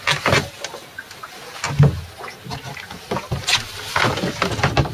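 Irregular light knocks and clunks of someone moving about and handling gear in a small sailboat's cockpit.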